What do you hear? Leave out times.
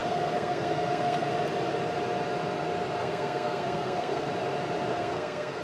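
Thunder Laser BOLT RF CO2 laser engraver running through an engrave on cast acrylic.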